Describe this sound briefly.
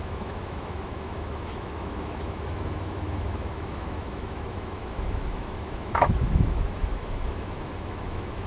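Steady high-pitched trill of crickets with a faint hum of honeybees around an open beehive. A few knocks of wooden hive parts being handled and set down.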